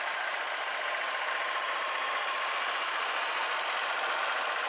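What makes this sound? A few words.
scooter engine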